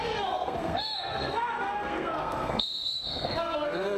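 Two blasts of a referee's whistle, each under a second long and about two seconds apart, over players' voices.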